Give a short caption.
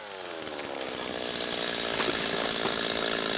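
Stihl MS 201T top-handle two-stroke chainsaw at high revs cutting through a large limb, its pitch wavering and dipping as the chain bites.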